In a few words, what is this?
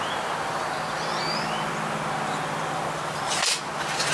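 air rifle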